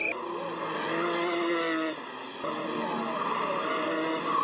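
Two-stroke Rotax MAX racing kart engines running at race speed, their pitch rising and falling as the karts go through a corner.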